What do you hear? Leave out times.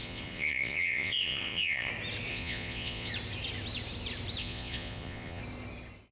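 A small songbird chirping and trilling in repeated bursts of quick high notes.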